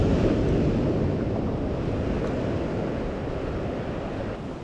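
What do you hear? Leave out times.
Small waves washing through shallow surf, with wind on the microphone.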